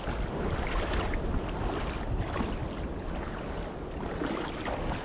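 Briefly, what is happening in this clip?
Small waves lapping and washing over the sand at the shoreline of a calm sea, with wind rumbling on the microphone.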